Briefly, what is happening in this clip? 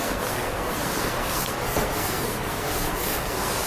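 Cloth duster wiping a chalkboard clean.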